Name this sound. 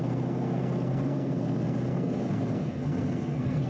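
truck engine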